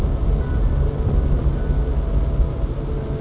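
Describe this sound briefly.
Car driving, heard from inside the cabin: a steady low engine and road rumble.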